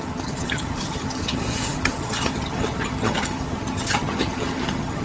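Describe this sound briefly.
Close-miked biting and chewing of a Flamin' Hot Cheetos-coated chicken wing, with scattered sharp mouth clicks and crunches.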